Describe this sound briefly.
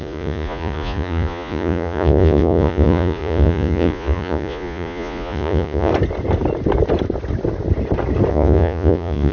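Wind buffeting a phone microphone on an open boat at sea, gusting unevenly over the noise of the boat and water.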